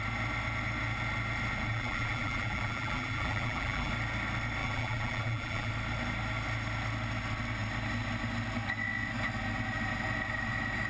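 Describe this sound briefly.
Kawasaki Vulcan 900's V-twin engine running continuously.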